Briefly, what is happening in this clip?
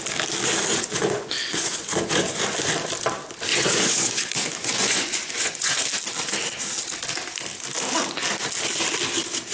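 Cardboard box being pulled open by hand: crinkling, rustling and tearing of the cardboard packaging.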